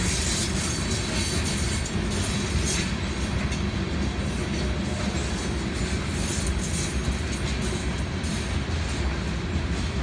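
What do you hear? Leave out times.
Covered hopper cars of a long freight train rolling past: a steady rumble of steel wheels on the rails.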